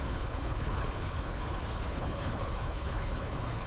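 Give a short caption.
Steady wind and road noise on a helmet-mounted microphone while riding, with a Yamaha Lander 250's single-cylinder engine running underneath at an even pace.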